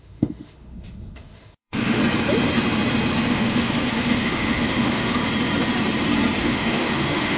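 A faint knock, then about two seconds in an electric mini chopper cuts in, its motor running with a steady whir and hum as it grinds peanuts into peanut butter.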